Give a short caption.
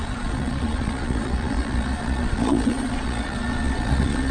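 Electric trolling motor humming steadily over low wind rumble.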